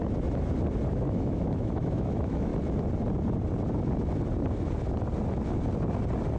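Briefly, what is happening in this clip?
Steady road noise of a car driving, with wind rushing over the microphone.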